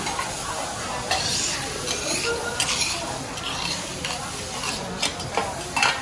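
Food sizzling on a teppanyaki griddle while metal spatulas stir, scrape and clink against the hot plate, with several short, louder strokes spread through it.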